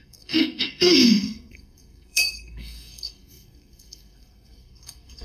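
Metal puja vessels being handled: one sharp metallic clink with a brief ring about two and a half seconds in, as the small silver bowl of turmeric paste knocks against metal.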